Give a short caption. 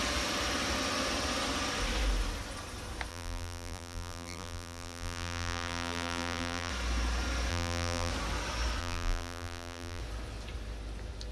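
Road traffic on a street: vehicles passing over a steady low rumble.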